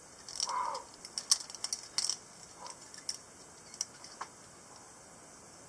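A quick, irregular scatter of light clicks and taps close by, about a dozen over some four seconds, the loudest about one and a half seconds in, starting with a short muffled scuff.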